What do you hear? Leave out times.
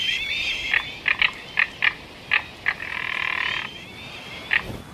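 Crested caracara chicks begging with thin, wavering squeals.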